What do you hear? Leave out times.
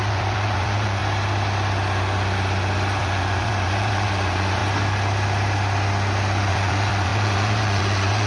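Ford TW-20 tractor's turbocharged six-cylinder diesel running steadily under load, pulling a five-shank subsoiler through hard, compacted ground.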